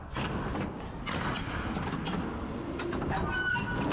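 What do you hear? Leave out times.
Irregular metal clanks and knocks from a Wabash DuraPlate dry-van semi-trailer's rear swing door and its lock hardware being handled as the door is closed, over a steady low rumble.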